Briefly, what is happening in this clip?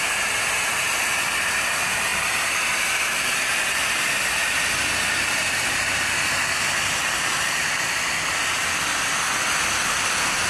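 Hose-fed spray nozzle on a metal lance hissing steadily as it throws a fine mist of water over plant trays.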